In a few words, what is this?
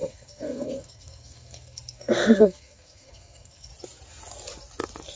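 dog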